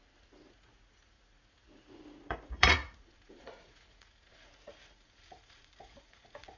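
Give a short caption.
Wooden spoon stirring and scraping a potato hash in a hot frying pan, with a faint sizzle.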